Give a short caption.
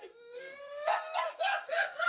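A long drawn-out howl in two held notes: a short first note.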